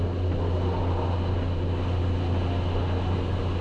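Steady low machine hum with an even hiss.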